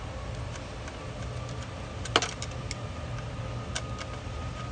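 Insulated flathead screwdriver working the wire terminal screws on a pool pump motor: scattered light clicks and ticks of metal on metal, the sharpest about halfway through, over a low steady hum.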